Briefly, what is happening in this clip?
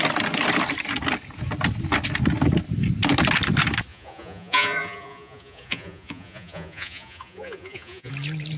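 Tap water running into a kitchen sink in several stretches with short pauses between.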